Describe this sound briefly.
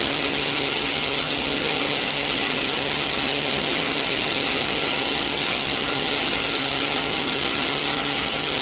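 PET bottle recycling line machinery running: a loud, steady mechanical din with a few faint steady tones under a dense hiss, with no pauses or separate knocks.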